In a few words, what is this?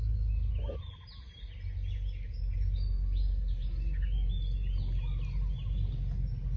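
birds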